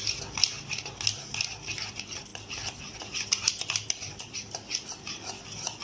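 Wire whisk beating a smooth cake batter in a bowl: quick, irregular clicking and scraping of the metal tines against the bowl.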